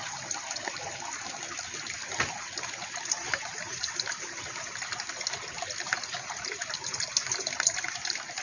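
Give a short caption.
Water running into a small stone pool, giving a steady, faint trickling splash.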